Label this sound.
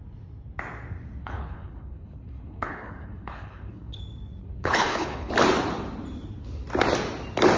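clapping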